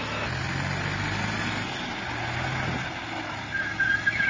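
A New Holland 4710 tractor's diesel engine and a Toyota Fortuner SUV's engine straining under load against each other, their engine notes shifting in pitch, with spinning tyres churning dry dirt.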